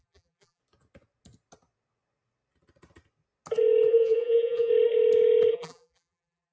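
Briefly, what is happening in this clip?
Outgoing-call ringback tone heard through a smartphone's speaker.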